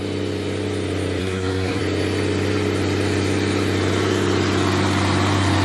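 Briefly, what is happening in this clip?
Mack dump truck's diesel engine approaching up a dirt track and growing steadily louder.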